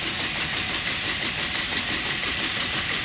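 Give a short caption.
Unitree A1 quadruped robot trotting: a steady whir of its leg motors with a quick, even patter of steps, growing louder as it comes closer.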